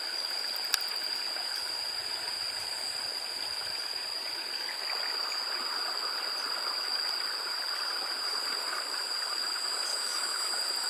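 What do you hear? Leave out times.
Steady rushing of a flowing stream.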